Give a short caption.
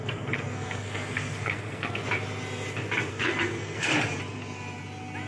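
Tata Hitachi crawler excavator's diesel engine running steadily under working load, with irregular knocks and clanks as the bucket digs and dumps soil.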